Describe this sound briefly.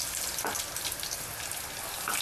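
Breaded stuffed peppers deep-frying in hot soybean oil: a steady sizzle with a few sharper crackling pops.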